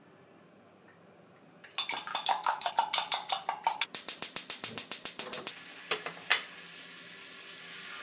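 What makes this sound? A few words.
frying egg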